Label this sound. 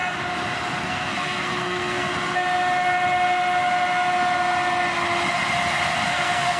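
ballast tamper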